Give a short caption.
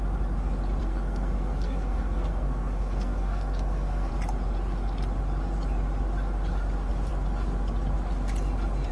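Steady low hum inside a parked car's cabin.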